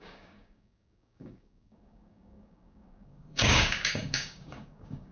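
Homemade crossbow released by its quick-release trigger: the string snaps forward with one sharp, loud crack about three seconds in, followed by a few quicker knocks and a short rattle as it settles. Faint clicks of handling come before the shot.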